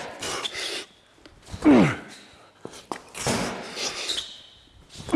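A man's loud effort shouts as he heaves a weighted strongman throw bag overhead, twice, about two seconds in and near the end, each sliding steeply down in pitch into a hard exhale. Between the throws come the dull thuds and knocks of the bag landing and being picked up off the concrete floor.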